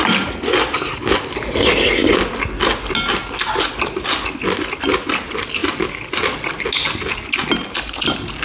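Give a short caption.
Eating sounds from several people: slurping spoonfuls of chicken broth, chewing boiled chicken and kimchi, and spoons and chopsticks clicking against ceramic bowls, in scattered bursts.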